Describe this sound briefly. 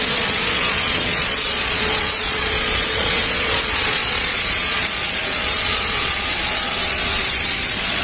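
Steady mechanical whir from a running motor, with a constant low hum and a thin high whine that hold level throughout.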